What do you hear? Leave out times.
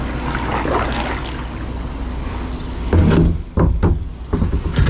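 Gear being handled in a plastic kayak: a steady low rumble.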